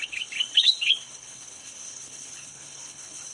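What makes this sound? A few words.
bulbul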